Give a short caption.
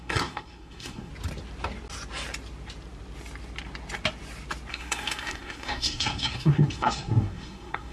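Kitchen prep sounds: a few knocks as a glass jar, a yogurt tub and an apple are set down on the counter.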